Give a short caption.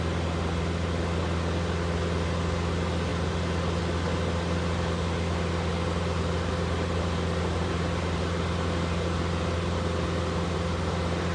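Light aircraft's piston engine and propeller droning steadily at cruise, heard from inside the cockpit.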